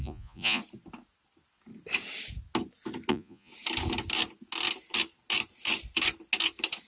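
Ratcheting screwdriver clicking in quick runs as two Torx screws are tightened, with a short pause about one and a half seconds in and steadier clicking over the last few seconds.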